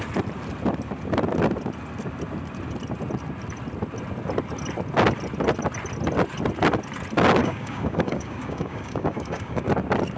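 Road noise heard from on board a moving vehicle: a steady running rumble with frequent irregular knocks and rattles of the body over the road.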